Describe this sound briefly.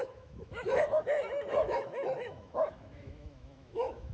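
Several free-roaming dogs barking and yelping in repeated bouts, with short lulls between. This is typical of a pack barking at a stranger it is following.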